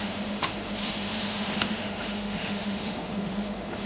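An African elephant browsing in a leafy bush: a few sharp snaps of twigs, the first about half a second in and another near two seconds, over a steady hiss and a low hum.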